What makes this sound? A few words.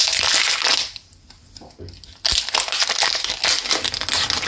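booster pack wrapper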